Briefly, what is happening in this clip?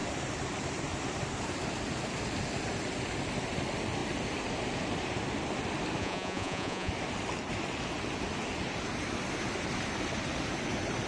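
Small mountain stream rushing and splashing over rocks, heard up close: a steady, even rush of water.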